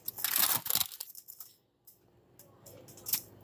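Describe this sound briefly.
Handling noises from a plastic water bottle and a plastic cup: scattered sharp knocks.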